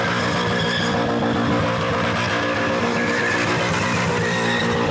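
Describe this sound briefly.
Holden Commodore's LS2 V8 held at high revs through a burnout, the rear tyres spinning and squealing on the pavement. Steady and loud.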